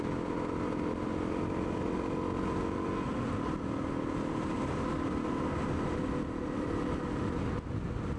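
Honda dual-sport motorcycle's single-cylinder engine running steadily at cruising speed, with wind rush on the microphone.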